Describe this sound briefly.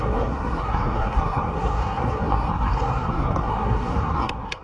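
Steady rushing wind noise on a bike-mounted camera's microphone while riding along a paved path.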